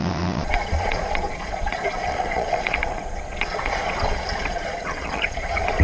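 Underwater recording of a swimmer breathing out bubbles, which bubble and pop with scattered crackles. The sound starts with a cut about half a second in and stops abruptly near the end. Before it comes a low steady hum.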